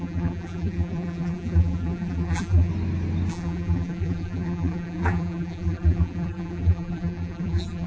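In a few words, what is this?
marching boots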